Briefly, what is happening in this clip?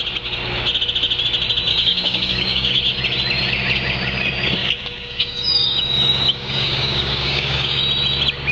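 Woodland birds singing and calling together in a dense chorus of chirps, trills and whistles, with an insect-like shrill trill beneath them.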